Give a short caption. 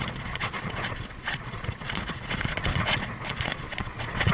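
Mountain bike riding down a dirt singletrack: tyres rolling on the trail with frequent sharp rattles and knocks from the bike over bumps.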